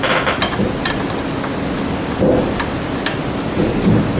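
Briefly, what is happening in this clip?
A few faint light ticks and clicks from hands handling the ceiling fan's wires, over a steady background hiss.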